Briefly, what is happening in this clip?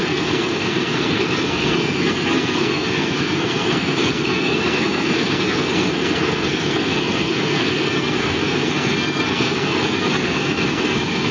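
B-17 Flying Fortress's Wright R-1820 Cyclone radial engines idling steadily, propellers turning slowly.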